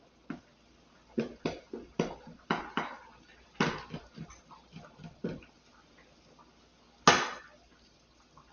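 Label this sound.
stirring pan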